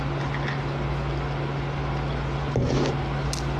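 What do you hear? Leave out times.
Scattered light clicks and scrapes of a plastic Starbucks cup, its domed lid and straw being handled, over a steady low hum.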